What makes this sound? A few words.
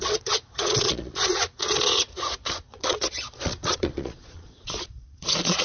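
hacksaw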